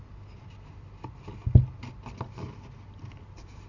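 Hands handling and pressing cardstock on a small paper gift box: light paper rustling and small taps, with one soft thump a little under two seconds in.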